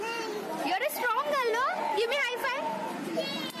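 Young children's voices talking and calling out, high-pitched and swooping up and down in pitch.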